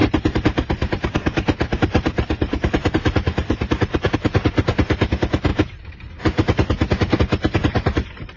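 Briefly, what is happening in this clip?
A machine gun firing long automatic bursts.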